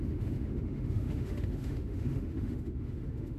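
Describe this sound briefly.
Heavy truck driving, heard from inside the cab: a steady low rumble of engine and road noise, with faint light knocks here and there.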